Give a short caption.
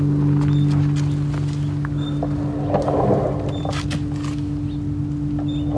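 A steady low hum holding two tones, with scattered footsteps and light knocks as someone walks among the benches, and faint short high chirps now and then.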